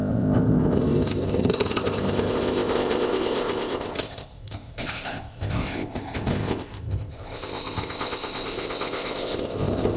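Benchtop drill press running, a 9/16 drill bit boring out the holes in a metal golf-cart lower shock mount and spring bracket. The steady motor hum gives way to rough cutting noise that breaks off and starts again through the middle. A high steady squeal of the bit comes in near the end.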